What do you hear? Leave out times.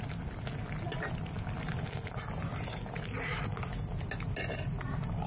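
Insects chirping.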